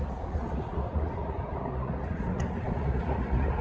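Car road noise heard from inside the cabin as it climbs a mountain road: a steady rumble of engine, tyres and wind.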